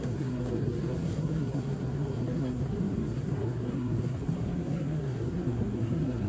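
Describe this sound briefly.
Incheon Subway Line 2 driverless metro train running between stations, heard from inside the car: a steady low rumble of wheels on rail.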